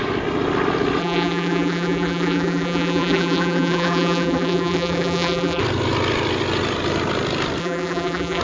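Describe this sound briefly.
Vultee BT-13 Valiant trainer's radial engine and propeller droning steadily at low power as it comes in to land.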